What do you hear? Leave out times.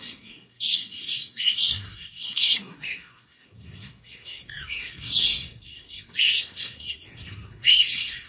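A flock of budgerigars chirping and chattering in quick, short calls while they eat seed from a bowl. Low rustling and bumping comes in patches between the calls.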